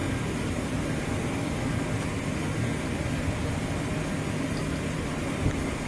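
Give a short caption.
Steady rumble and hiss inside the cockpit of a Boeing 737-800 taxiing, its CFM56 engines at idle.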